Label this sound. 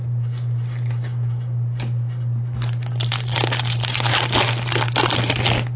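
card pack wrapper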